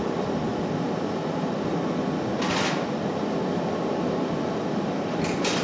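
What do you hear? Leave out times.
Steady roar of a glassblowing studio's gas-fired glory hole and ventilation.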